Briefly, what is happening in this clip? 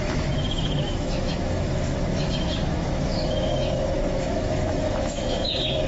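LGB G-scale model train running on a garden railway track, its motor and gearing giving a steady hum over a low rumble that grows louder as the train comes closer. Birds chirp a few times over it.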